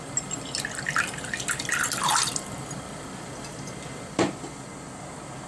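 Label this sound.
water pouring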